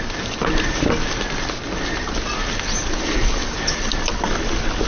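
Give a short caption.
Mountain bike rolling over a rocky, rooty trail: irregular knocks, clatters and rattles from the tyres, chain and suspension hitting rocks, over a steady rolling rush.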